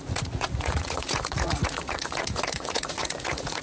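A small crowd clapping: many irregular, overlapping hand claps, with a few voices underneath.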